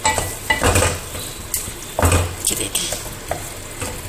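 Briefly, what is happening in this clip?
Wooden spoon stirring mashed eggplant and potatoes in a metal pot on the stove, with irregular scrapes and knocks of the spoon against the pot over a faint sizzle.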